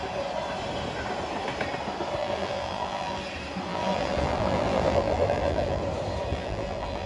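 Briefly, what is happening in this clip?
Freight train cars (tank cars, hoppers and boxcars) rolling past close by: steel wheels rumbling and clacking over the rail joints, with a steady tone running through it. The loudness swells and eases several times as cars go by.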